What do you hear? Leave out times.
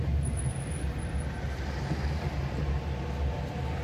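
Steady road noise from inside a moving car.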